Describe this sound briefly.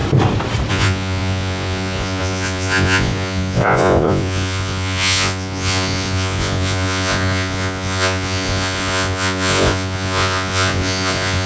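Cloth rubbing and wiping over the cylinder fins and valve breather cover of a 1980 Briggs & Stratton 3.5 hp engine.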